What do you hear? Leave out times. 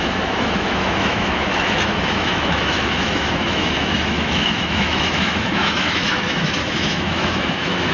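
Freight train of container flat wagons rolling past, its wheels clicking over rail joints.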